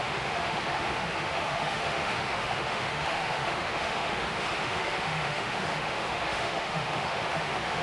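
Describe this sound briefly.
Mercedes-AMG C63 (W205) twin-turbo V8 idling steadily on a chassis dyno, mixed with the steady whir of the dyno's cooling fan.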